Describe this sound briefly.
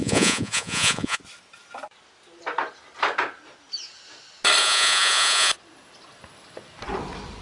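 Building-site hand work.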